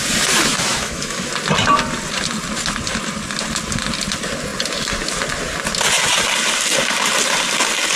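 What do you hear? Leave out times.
Food sizzling and crackling on a small wood-burning tent stove, with foil crinkling and scraping as a knife pokes foil-wrapped potatoes and a skewer stirs in an enamel pot.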